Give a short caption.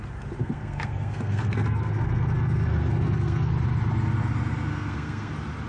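A vehicle passing outside.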